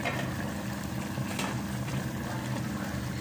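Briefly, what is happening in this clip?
Pot of potato-and-chicken stew boiling on the stove, a steady bubbling hiss.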